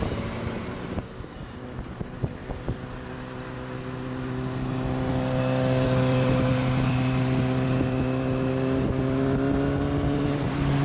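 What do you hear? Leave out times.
Inline-four sportbike engines running while riding alongside.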